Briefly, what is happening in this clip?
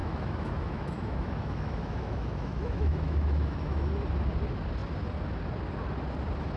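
Outdoor city background noise.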